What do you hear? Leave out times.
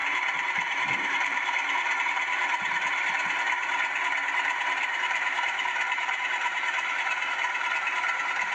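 Zimo ZS47A sound decoder in a model Class 47 diesel, playing the locomotive's Sulzer engine sound through small bass-reflex speakers.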